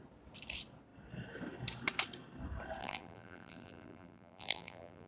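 Kitchen knife cutting peaches on a wooden cutting board: quiet, irregular knocks of the blade against the board, roughly one a second. A faint steady high-pitched whine sits underneath.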